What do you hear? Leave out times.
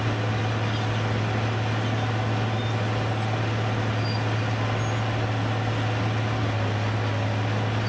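Crawler bulldozer's diesel engine running steadily while dozing clay, heard from the operator's seat: a loud, low, continuous drone whose pitch shifts slightly a couple of times.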